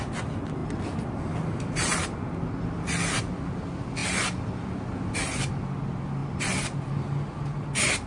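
Aerosol can of acid etch primer spraying in six short bursts, about one a second, starting about two seconds in: light coats of primer going onto bare metal.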